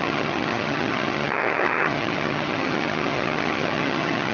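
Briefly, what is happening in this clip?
Steady cockpit noise of a Pilatus PC-24 twin-turbofan jet in flight: a constant hiss of airflow and engines. Four short, thin bursts of radio audio cut in.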